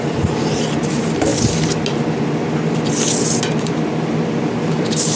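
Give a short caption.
Handling of a steel ruler and a sheet of paper on a cutting mat.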